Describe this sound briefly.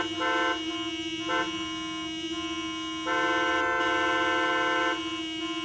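A car horn honking.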